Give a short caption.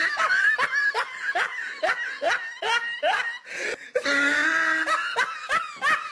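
A person laughing hard. A wavering laugh comes first.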